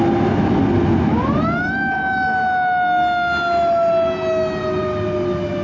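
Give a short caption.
Fire truck siren wailing as the apparatus drives past.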